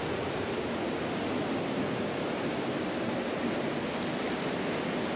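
Fast mountain river rushing over rapids at close range: a steady, even rush of whitewater.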